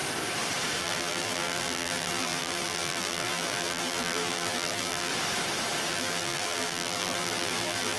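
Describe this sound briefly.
Steady machinery noise of a box-palletizing line.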